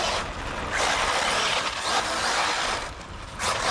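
Arrma Typhon 6S brushless RC buggy driven in surges of throttle over frozen grass and dirt. Its motor, drivetrain and tyres give a high hissing whir that rises and falls about three times.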